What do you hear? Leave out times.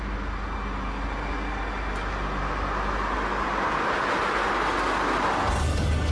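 A car approaching.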